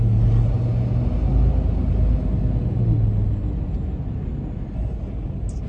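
Semi-truck diesel engine running at low revs while the truck is inched slowly into a tight space. Its pitch rises and falls briefly about two and a half seconds in.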